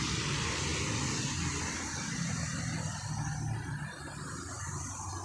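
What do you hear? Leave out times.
Road traffic on a wet road: cars and motorcycles passing, their tyres hissing on the wet asphalt over low engine hum.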